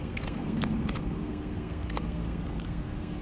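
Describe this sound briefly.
Small metal objects clinking and jingling.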